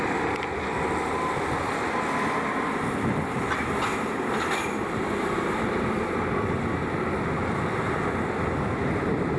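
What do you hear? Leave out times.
Several farm tractors' diesel engines working under load on a silage clamp as buckrakes push and spread cut grass. The engines drone steadily, with their note shifting up and down.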